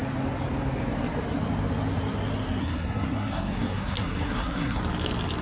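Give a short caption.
Steady low hum of a vehicle engine running nearby, over traffic noise.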